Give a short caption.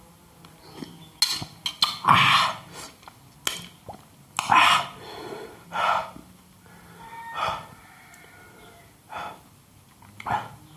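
Metal spoon clinking and scraping against a steel plate, mixed with close-miked chewing, lip smacks and loud breathing while eating.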